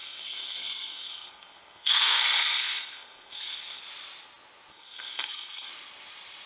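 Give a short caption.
A man breathing out in long, heavy sighs, four of them.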